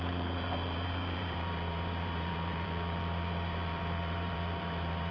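Electric motor and propeller of an RC foam plane running at steady high throttle, picked up by the onboard camera: a constant drone with a high whine held at one pitch.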